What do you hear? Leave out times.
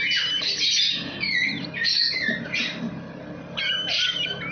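Cockatiel chicks giving begging calls while an adult feeds them.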